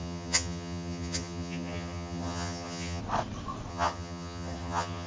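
A few sharp clicks, then three short strokes of a marker pen on notebook paper about a second apart.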